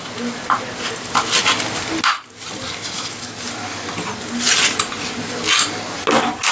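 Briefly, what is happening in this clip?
Small metal faucet hardware being handled.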